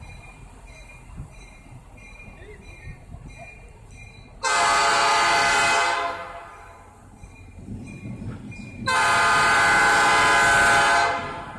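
Diesel locomotive air horn on an SD40-2 blowing for a grade crossing: two long chord blasts about four seconds apart, the second a little longer. A crossing bell rings faintly and evenly underneath, about twice a second.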